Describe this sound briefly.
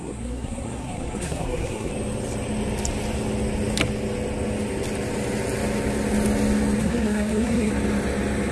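A boat engine running steadily.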